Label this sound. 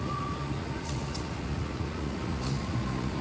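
diesel locomotive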